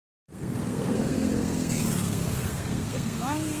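Road traffic noise with the low engine rumble of a motor vehicle passing close by. It starts about half a second in after a brief click, and a voice begins near the end.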